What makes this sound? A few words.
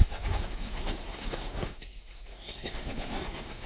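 pigeon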